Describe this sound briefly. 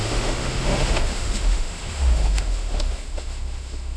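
Vauxhall Frontera's engine pulling on an off-road track, heard from inside the cab: a heavy low rumble.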